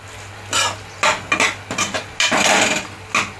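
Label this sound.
spoon in pot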